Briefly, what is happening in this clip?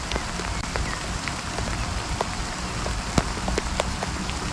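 Steady rain falling, with many scattered sharp ticks of single drops striking.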